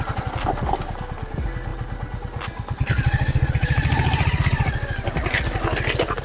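Royal Enfield Hunter 350's single-cylinder engine running at low revs with an even pulse as the bike labours, stuck on loose rocks. Its revs and level rise about three and a half seconds in as throttle is given, then drop back.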